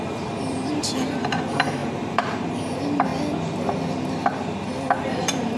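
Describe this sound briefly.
Metal spoon clinking and scraping against a frying pan as food is scooped out.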